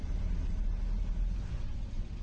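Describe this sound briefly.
Bus engine and road noise, a steady low rumble heard from inside the bus.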